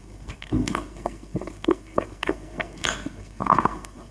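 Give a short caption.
Close-miked chewing of a lump of white edible chalk.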